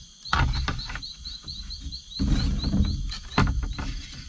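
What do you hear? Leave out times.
Night insects calling steadily in the background, a rapidly pulsing trill with a constant higher buzz above it. Over them, irregular knocks, clatter and low thumps of handling and work close by.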